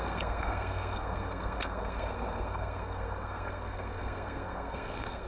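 Shallow creek water running over rocks: a steady rushing hiss, with a low steady rumble underneath. One sharp click about two seconds in.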